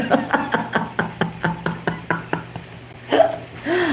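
A woman laughing in a run of short breathy bursts, about five a second, fading out over two and a half seconds, then a brief voiced laugh sound near the end.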